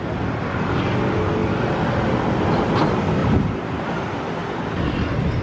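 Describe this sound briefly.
Steady road traffic noise.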